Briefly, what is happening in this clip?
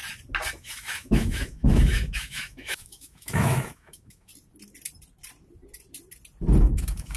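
Hands rubbing and working a stuffed fabric mattress and its loose filling, a quick, steady run of scratchy rustling strokes. Later come a few heavy thumps, the loudest sounds, with quieter rustling between them.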